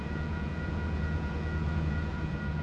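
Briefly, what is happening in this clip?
Locomotive's Nathan K3LA five-chime air horn sounding four blasts for a grade crossing, the last one held longest. Beneath it the EMD GP38-2 diesels rumble steadily and grow louder as the train approaches.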